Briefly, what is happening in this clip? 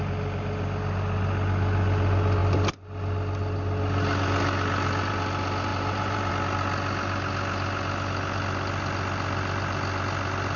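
Caterpillar M316D wheeled excavator's six-cylinder C6.6 ACERT diesel idling steadily, heard close to the open engine bay.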